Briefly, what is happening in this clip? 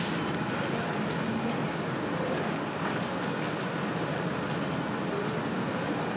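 Steady rushing background noise of a factory assembly hall.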